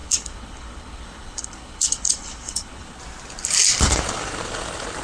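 Sharp plastic clicks from a Beyblade ripcord launcher as the toothed ripcord is threaded in, then the ripcord is yanked with a quick zip about three and a half seconds in and the Beyblade lands with a loud smack on a plastic bin lid, leaving a faint steady hiss as it spins.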